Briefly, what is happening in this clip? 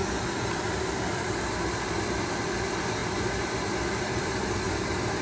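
Steady background hiss with a faint low hum and no distinct events: room tone.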